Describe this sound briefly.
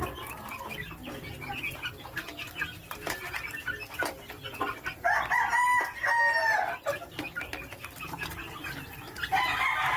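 A flock of young chickens clucking and calling while they feed.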